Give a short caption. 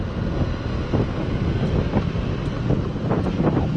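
Kymco Like 125 scooter being ridden, its single-cylinder engine running under steady road and wind noise on the microphone.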